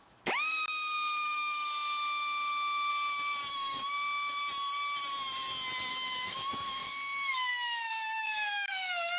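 Angle grinder with a thin cutoff wheel cutting a Woodruff key slot into a steel winch drive shaft: a loud, high whine that comes in sharply about half a second in and holds steady, then sinks lower in pitch and wavers near the end.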